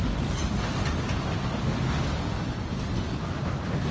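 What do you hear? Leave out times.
Freight train of autorack cars rolling past: the steady rumble of steel wheels on the rails.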